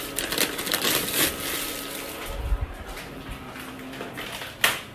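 Plastic bag crinkling and rustling as a hand handles it: a dense crackle, loudest in the first half, that thins out. A single sharp knock comes near the end.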